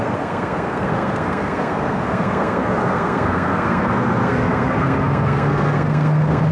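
Steady rush of a fast, shallow mountain river over gravel. A low engine drone comes up about halfway through, grows to its loudest near the end, then fades.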